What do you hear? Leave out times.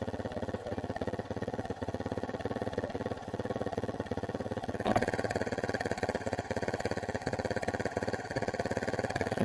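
Motorcycle engine idling steadily with an even rapid firing pulse.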